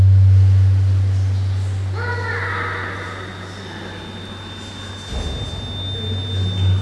Cesena FC, Italia - sound demapping
grafic EQ and feedback in bad acoustic situation
Province of Forlì-Cesena, Italy, 31 August 2012